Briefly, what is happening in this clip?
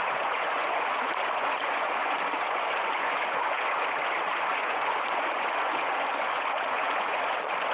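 Shallow mountain stream rushing over rocks in a steady, even rush of water.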